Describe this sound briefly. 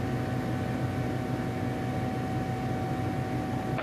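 INMES SI503 table saw running with a DeWalt dado blade, cutting dadoes across wood panels as they are pushed over the blade. It gives a steady motor whine throughout.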